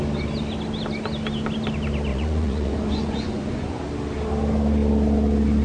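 A quick run of about a dozen sharp taps, an acorn woodpecker pecking at a wooden power-pole crossarm, from about a second in, with a few short high chirps. Under it a vehicle engine hums steadily and grows louder near the end.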